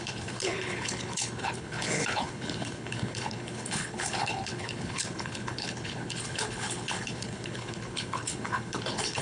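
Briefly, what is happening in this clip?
A dog eating popcorn from a stainless steel bowl: irregular crunching and clicks as its mouth works in the metal bowl.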